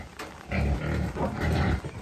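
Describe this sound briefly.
Pigs grunting.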